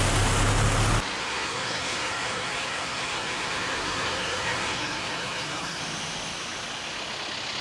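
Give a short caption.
Vintage Magirus-Deutz trucks' diesel engines running as the trucks drive past one after another.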